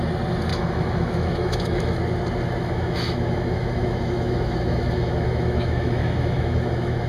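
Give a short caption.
Rooftop gas-heat HVAC unit running with a steady hum and rumble, its indoor blower now driven by a newly fitted Emerson X13 motor, with a few light clicks.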